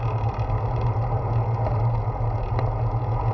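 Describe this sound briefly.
Steady rumble of a bicycle rolling along a paved path, its ride noise carried up through a handlebar-mounted GoPro Hero 4 action camera.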